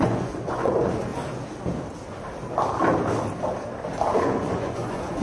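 Busy bowling alley: balls and pins clattering across the lanes, with a sharp knock about half a second in, over a background of voices.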